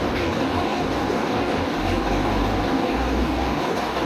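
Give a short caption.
Steady background hum and hiss, like a running room fan or air conditioner.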